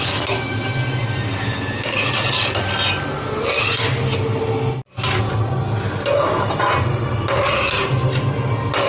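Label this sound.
spoon and pan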